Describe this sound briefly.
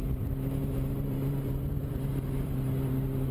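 Yamaha R1's inline-four engine running at a steady cruise, with wind noise over the microphone.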